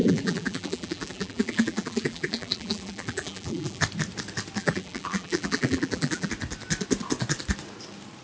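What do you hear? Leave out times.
Fingertips and thumbs rubbing, pressing and pinching the skin of the forehead and eyebrows during a head massage.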